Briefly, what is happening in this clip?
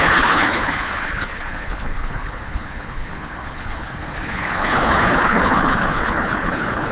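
Road traffic: several cars pass one after another, each swelling up and fading away, over a steady low rumble.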